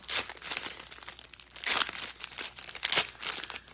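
Small clear plastic zip-lock bags of diamond-painting drills crinkling as they are handled, in irregular rustles with a few sharper crackles, the loudest about two seconds in.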